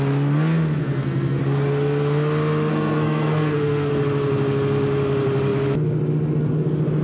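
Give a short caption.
Snowmobile engine running under way, its pitch rising and falling with the throttle.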